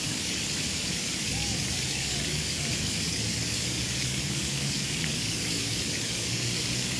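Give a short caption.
Steady, even outdoor background hiss, strongest in the high range.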